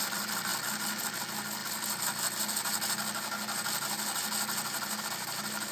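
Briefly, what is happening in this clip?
Atlas metal lathe running with a steady hum.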